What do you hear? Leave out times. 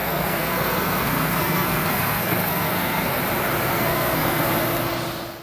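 Tugboat engine-room machinery running.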